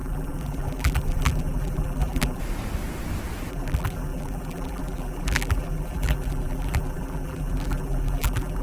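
Scattered, irregular clicks of a computer keyboard and mouse, over a low background hum.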